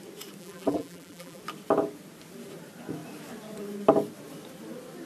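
Three short murmured voice sounds from a person, the last and loudest a bit over three and a half seconds in, with a faint murmur and quiet room sound between them.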